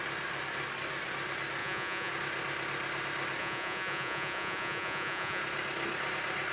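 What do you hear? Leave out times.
John Deere compact utility tractor's diesel engine, freshly started, running and working the front loader as it lifts a full tote.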